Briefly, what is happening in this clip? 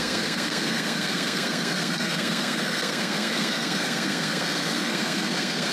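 Steady rushing hiss of falling water from spray fountains splashing back onto the pond's surface.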